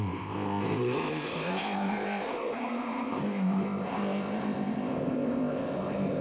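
A Dodge Viper and a sedan launching off a drag-strip start line under full throttle. The engine note dips at the launch and climbs, drops at a gear change about three and a half seconds in, then climbs again.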